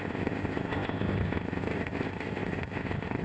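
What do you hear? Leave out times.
Motorcycle engine running under way, its note rising and falling a little, mixed with steady wind rush over the bike-mounted camera.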